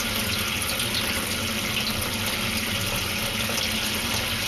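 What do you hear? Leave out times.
Kitchen tap running steadily, water pouring onto cupped hands and into a stainless steel sink. The splashing brightens now and then as a white Java sparrow bathing under the stream flutters its wings.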